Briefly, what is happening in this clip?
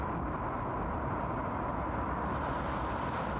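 Water from an overflowing village tank pouring over a stepped stone spillway and rushing down over boulders: a loud, steady rush of falling water.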